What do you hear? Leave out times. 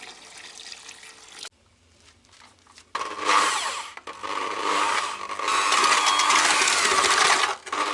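Electric drill with a paddle mixer stirring cement-based tile adhesive in a bucket: a short run.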